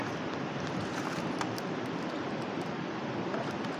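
Steady rushing of a shallow river, with a few faint clicks of plastic bottles and a container being handled.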